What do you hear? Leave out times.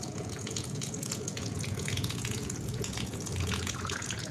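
Water running from an outdoor tap in a free-falling stream.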